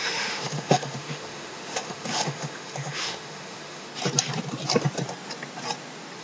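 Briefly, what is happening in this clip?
Computer keyboard typing: faint keystroke clicks in short uneven bursts with pauses between them.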